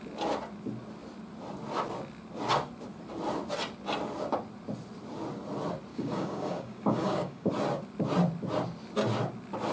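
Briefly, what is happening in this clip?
Stanley Surform half-round blade shaving partly hardened body filler off a steel fender patch.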